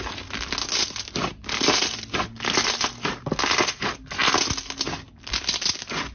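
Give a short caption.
Clear glue slime mixed with fishbowl beads and Bingsu beads being kneaded and pressed by hand: a quick, irregular run of wet crunches and bubble pops.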